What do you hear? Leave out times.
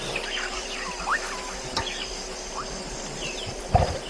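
Night chorus of crickets and other calling creatures at an African bush waterhole: a steady high trilling.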